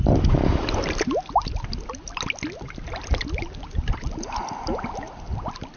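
Plastic bottle being filled under river water, gurgling as air bubbles out in many quick rising blips.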